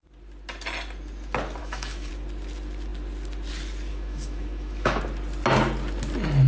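Tableware handling: a metal fork rattled and clicked against the table and plate while it is taken out of a paper napkin, with rustling and a few sharp knocks, the loudest about five and a half seconds in, over a steady low hum.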